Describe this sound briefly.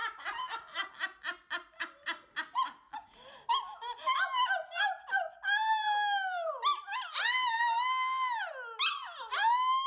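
A Pomsky puppy and a woman howling together.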